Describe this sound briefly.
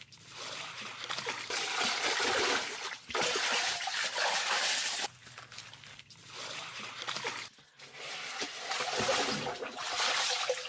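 Water splashing and sloshing as a person swims in a small pool, the splashes swelling and fading in uneven surges with each stroke.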